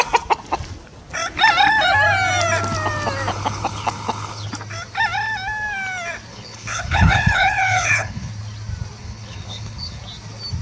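Pavlovskaya roosters crowing three times, the first crow long and falling in pitch, the next two shorter. A quick run of sharp pulses comes just before the first crow.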